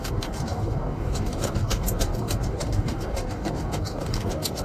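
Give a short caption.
Steady low rumble of a car idling, heard from inside the cabin, with repeated crackling and clicking from a clear plastic clamshell salad container being handled and eaten from.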